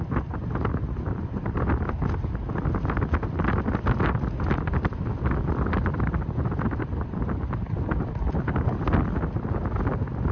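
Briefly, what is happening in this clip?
Wind buffeting the microphone in the open cabin of a moving TVR, in steady gusts over the low running of its V8 engine.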